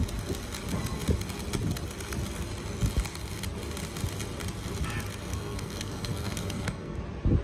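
Steady machine noise with scattered low thumps.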